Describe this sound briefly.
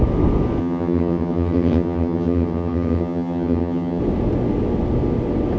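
Heat pump outdoor unit running steadily in heating mode, compressor and condenser fan humming, working normally and producing heat.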